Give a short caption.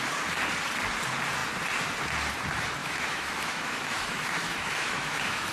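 Concert-hall audience applauding steadily, many hands clapping at once.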